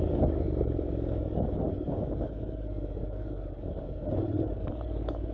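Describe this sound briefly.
Honda NC700's parallel-twin engine running as the motorcycle rides a gravel track, with a low rumble and scattered clatter from the tyres and bike on the rough surface.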